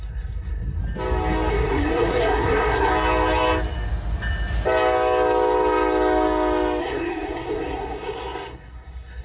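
Norfolk Southern diesel freight locomotive's air horn sounding two long blasts as the lead units pass close by, over the low rumble of the engines and wheels on the rails. The horn stops about a second before the end, leaving the rumble of the passing double-stack container cars.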